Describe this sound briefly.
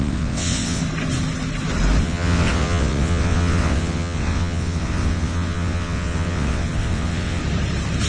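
Heavy diesel earthmoving machinery running steadily.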